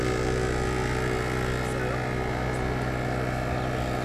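Portable 12-volt air compressors running steadily while inflating tires, a constant motor drone with an even pitched hum.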